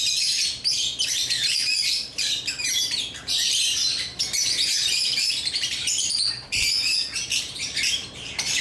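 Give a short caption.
Several pet African lovebirds chirping without pause, a dense high-pitched chatter of overlapping calls.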